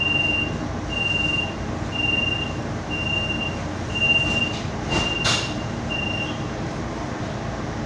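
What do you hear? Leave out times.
A streetcar's door warning beeper sounding at a stop.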